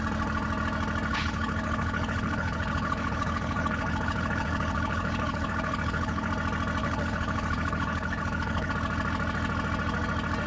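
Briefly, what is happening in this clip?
The engine of a WWII LCVP Higgins boat idling steadily, an even, unbroken running sound with a low, regular pulse.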